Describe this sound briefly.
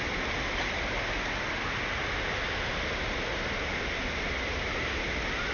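Water rushing steadily over a check dam's weir, a loud, even sound with no breaks.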